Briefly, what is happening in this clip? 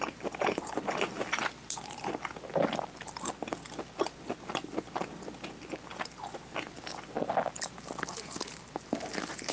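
Close-miked chewing and biting of a nori-wrapped rice ball: a dense, irregular run of small wet mouth clicks and soft crunches.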